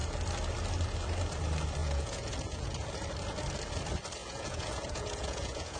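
Fishing boat's engine running steadily under a rush of water and wind as the boat moves fast through the sea. A deep low hum in it drops away about two seconds in.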